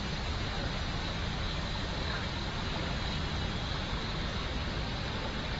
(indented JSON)
{
  "title": "TaoMi, Nantou County - the stream",
  "date": "2015-06-09 18:59:00",
  "description": "Next to the stream, The sound of water streams, Cicadas cry, Frogs chirping",
  "latitude": "23.94",
  "longitude": "120.93",
  "altitude": "468",
  "timezone": "Asia/Taipei"
}